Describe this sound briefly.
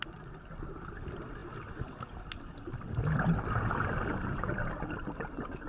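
Scuba diver's regulator breathing, heard underwater through a GoPro housing.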